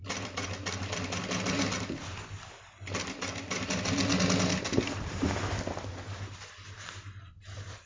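Industrial sewing machine running in rapid stitching, sewing a collar onto a shirt's neckline. It runs in two spells with a brief stop about two and a half seconds in, then slows and stops near the end.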